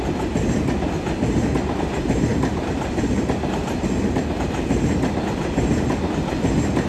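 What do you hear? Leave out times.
Train wheels passing over rail joints.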